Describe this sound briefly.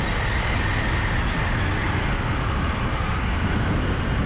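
Steady vehicle noise: a loud low rumble with a whine that slowly wanders up and down in pitch.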